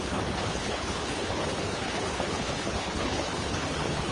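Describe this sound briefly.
Steady rushing noise of fast-flowing river current.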